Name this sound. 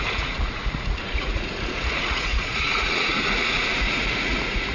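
waves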